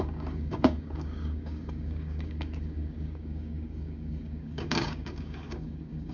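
Plastic DVD case and disc being handled: a few sharp plastic clicks in the first second, then a short scraping rustle about five seconds in as the disc goes to the player's open tray, over a low steady hum.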